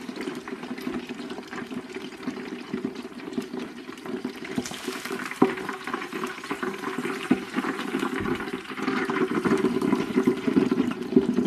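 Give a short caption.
Hot fat in an electric deep fat fryer bubbling hard and foaming up to the rim, with a steady bubbling hiss and scattered crackles.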